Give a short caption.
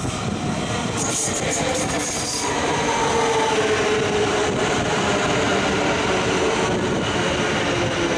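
Electric motor whine and wheel-on-rail noise from Melbourne HCMT electric metro trains.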